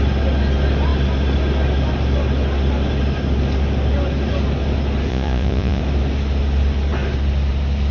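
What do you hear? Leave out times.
Steady low drone of sugar-factory machinery.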